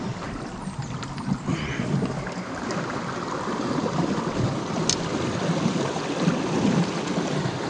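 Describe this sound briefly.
Steady rushing of a shallow river running among boulders, with wind buffeting the microphone and two faint clicks.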